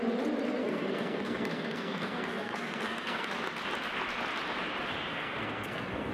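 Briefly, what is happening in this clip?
Audience applauding.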